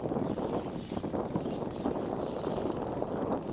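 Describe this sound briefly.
Steady engine drone of the passenger river launch MV Mitali-5 passing close by, mixed with a noisy rush.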